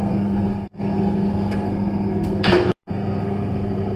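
Bench drill press motor running with a steady hum, with a short scraping clatter about two and a half seconds in. The sound cuts out for a moment twice.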